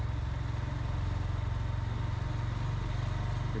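Motorcycle engine running steadily while the bike is ridden, with a deep, even hum heard from the rider's seat.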